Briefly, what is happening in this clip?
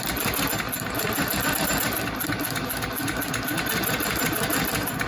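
Quilting machine stitching at a fast, steady rate while free-motion quilting a scalloped line along an acrylic ruler.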